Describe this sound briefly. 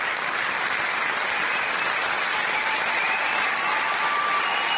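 Large theatre audience applauding steadily, a dense, even mass of clapping.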